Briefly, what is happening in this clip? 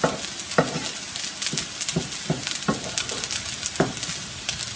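Shrimp and pineapple sizzling in a frying pan while a wooden spoon stirs and scrapes them, with irregular clicks and knocks of the spoon against the pan.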